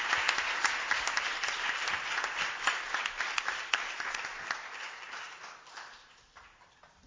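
Audience applause: many people clapping together. The clapping thins out and dies away over the last few seconds.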